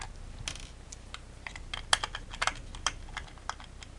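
About a dozen small, irregular clicks and ticks as a small screwdriver works triangular tamper-proof screws out of a plastic plug-in night light case.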